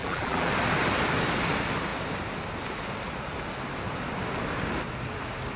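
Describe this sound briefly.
Small ocean waves breaking and washing over the shallows.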